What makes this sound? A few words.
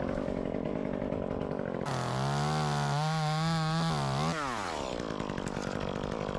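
chainsaw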